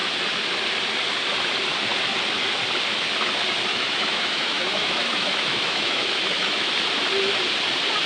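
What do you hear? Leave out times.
Shallow river water rushing steadily over a rock ledge, a constant even roar of flowing water.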